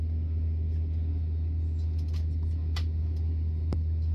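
Steady low drone inside the cabin of an Airbus A320, with a few faint clicks and a sharper tick about three and a half seconds in.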